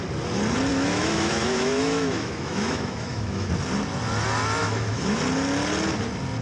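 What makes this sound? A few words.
car engine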